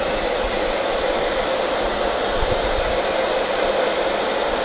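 Hand-held hair dryer running steadily: a continuous rush of blown air with a faint even hum beneath it.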